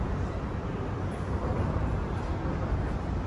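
Steady low rumble of city road traffic, with no distinct events standing out.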